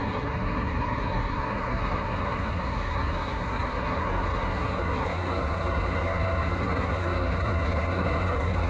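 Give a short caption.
Caterpillar Challenger rubber-track tractor's diesel engine idling steadily.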